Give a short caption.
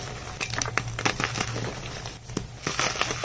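Blocks of pearly gym chalk dusted with orange powder being crushed and crumbled by hand: many irregular, sharp, dry crunches and snaps over a soft, powdery crumbling.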